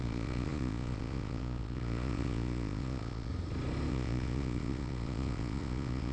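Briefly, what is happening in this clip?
Quad bike (ATV) engine revving up and down several times.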